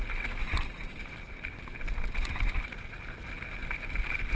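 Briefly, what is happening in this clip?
Mountain bike rolling down a rocky gravel singletrack.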